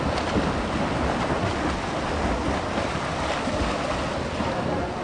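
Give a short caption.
Swimmers splashing through pool water: a steady churning of water from their strokes and kicks.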